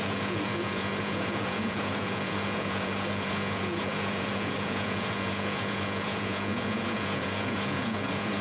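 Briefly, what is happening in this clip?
100-watt CO2 laser engraver running a job: a steady machine hum, with the laser head moving slowly on its gantry.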